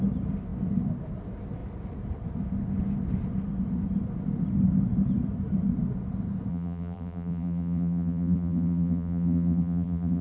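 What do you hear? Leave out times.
Low, uneven rumble of wind buffeting an outdoor nest-camera microphone, rising and falling in strength. A few faint, short high-pitched bird calls come through now and then.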